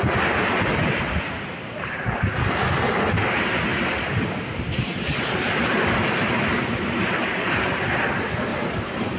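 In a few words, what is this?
sea waves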